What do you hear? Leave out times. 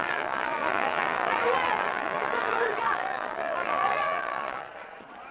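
Large racetrack crowd cheering and shouting during a horse race, many voices at once.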